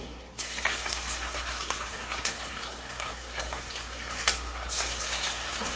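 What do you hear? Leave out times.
Chunks of red snapper dropped piece by piece into hot oil in a pot.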